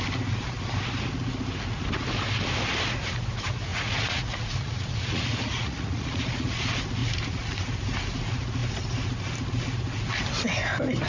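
Soft rustling of denim and feet shuffling on carpet as a pair of jeans is pulled on, over a steady low hum.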